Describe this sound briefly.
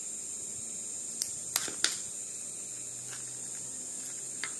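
A few light clicks and taps from gloved hands and a scalpel working the skin off a frog specimen, cutting and pulling.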